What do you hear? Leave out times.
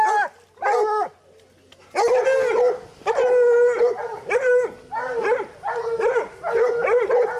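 Hound puppies baying.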